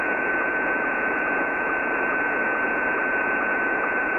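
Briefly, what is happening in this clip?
Weak slow-scan television (SSTV) signal from a pirate shortwave station, heard in lower sideband on an Icom IC-R9500 receiver under a steady hiss of static. It is mostly a steady tone.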